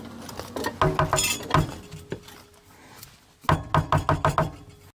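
Sharp knocks: a quick cluster about a second in, then a rapid run of about seven taps near the end, as an upturned can of cranberry sauce is struck to knock the sauce out onto a plate.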